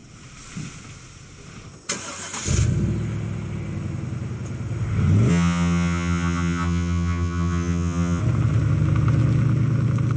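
A sharp click, then a car engine starts about two and a half seconds in. It revs up and falls back, then runs steadily.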